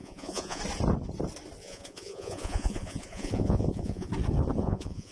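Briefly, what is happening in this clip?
Several red domestic pigeons cooing together, low overlapping coos coming in repeated swells.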